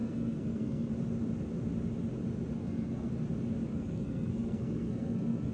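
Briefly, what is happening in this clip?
Double-stack intermodal freight train rolling past at a level crossing: a steady low rumble of well cars on the rails, with a steady low hum, heard muffled from inside a car.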